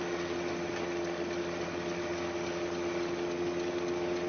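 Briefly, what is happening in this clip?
Small engine of a three-wheeled GoCar running steadily while driving, with a constant hum and traffic noise around it.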